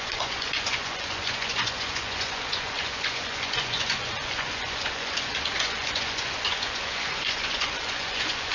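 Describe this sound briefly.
Steady rain falling, with frequent irregular drops tapping sharply on a surface.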